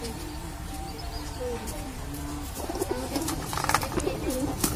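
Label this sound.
pigeon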